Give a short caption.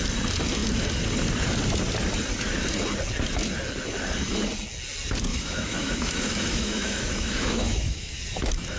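Mountain bike riding over a dirt pump track: tyres rolling on dirt and dry leaves, the rear hub's freewheel ratcheting while coasting, and steady rushing noise on the camera, with a few sharp knocks as the bike lands over the rollers.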